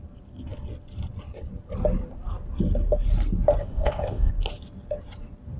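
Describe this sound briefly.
Hands working a potted pitcher plant: rustling leaves and crackling potting soil pressed down in a plastic pot, with irregular small clicks.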